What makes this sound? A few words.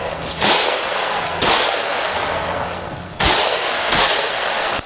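pistol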